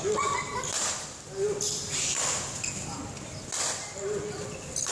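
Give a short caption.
Badminton rally.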